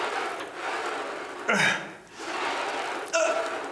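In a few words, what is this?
breathing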